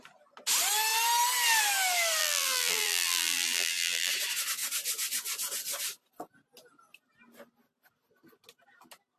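A power tool run against wood, probably sanding plywood. It makes a loud, gritty noise about five seconds long with a motor whine that rises and then sinks in pitch, and it stops abruptly.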